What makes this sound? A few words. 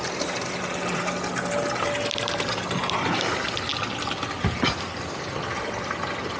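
boat hull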